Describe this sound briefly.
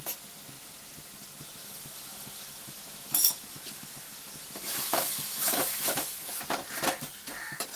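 A spoon stirring onions and tomatoes in a metal kadai over a faint steady sizzle.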